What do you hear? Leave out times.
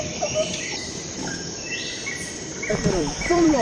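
River rapids and a small waterfall, the water rushing loudly and steadily.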